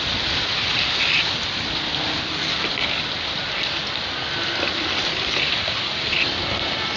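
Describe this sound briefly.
Steady outdoor hiss with scattered faint ticks and rustles.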